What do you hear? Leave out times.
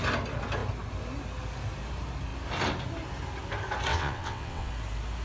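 Diesel engines of a Kobelco hydraulic excavator and ten-wheel dump trucks running with a steady low rumble.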